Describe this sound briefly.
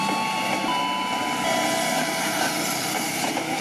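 KRL Jabodetabek electric commuter train rolling slowly round a curve.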